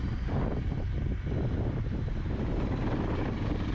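Wind rushing over the microphone of a camera on a moving motorcycle, with the motorcycle's engine running underneath, steady throughout.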